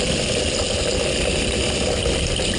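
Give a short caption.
Chicken drumsticks deep-frying in hot oil in a cast-iron pot, the oil bubbling and sizzling steadily with faint small crackles.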